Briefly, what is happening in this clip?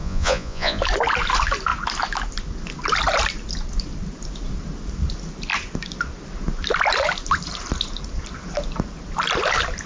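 Kayak paddle strokes dipping into still swamp water.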